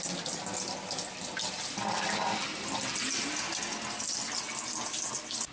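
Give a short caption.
Tap water running into a stainless steel sink and splashing over raw chicken pieces being rinsed by hand.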